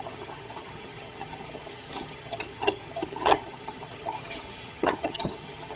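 Plastic cable connectors and circuit boards inside an SLE 5000 infant ventilator clicking and knocking as they are pressed together by hand: a handful of sharp clicks, the loudest about three and a half seconds in and another near the end, over a faint steady hum.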